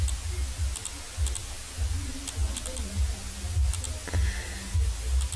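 Computer mouse clicking: several faint, sharp clicks at irregular intervals, some in quick pairs, over an irregular low rumble.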